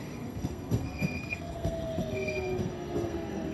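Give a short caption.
A train rolling past close by, its wheels clicking over rail joints in a fast, even rhythm.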